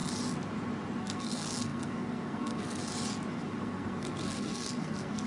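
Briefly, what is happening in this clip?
Scissors cutting through banana leaf, four separate short snips over a steady low hum.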